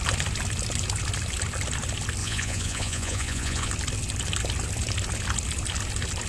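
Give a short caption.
Water trickling and pouring steadily, with a thin, steady high-pitched whine in the background.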